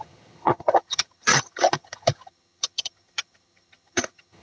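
Small RC shock parts (metal shock shafts, pistons, screws) being handled on a workbench: an irregular run of sharp clicks and light taps, about a dozen, as parts are picked up, set down and fitted together.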